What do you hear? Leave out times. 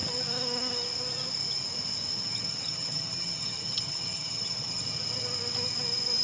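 A steady, high-pitched insect chorus in the undergrowth.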